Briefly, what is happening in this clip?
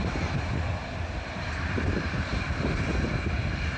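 Fokker 50 twin turboprop engines at take-off power as the airliner rolls down the runway and climbs away, a steady engine drone with gusts of wind buffeting the microphone.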